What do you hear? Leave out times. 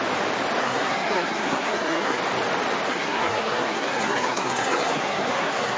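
Shallow mountain stream rushing and splashing over boulders: a loud, steady rush of water.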